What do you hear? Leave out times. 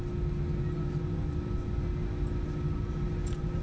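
Airbus A320 jet engines running at low thrust while the airliner taxis after landing, heard inside the passenger cabin as a steady low rumble with a constant hum.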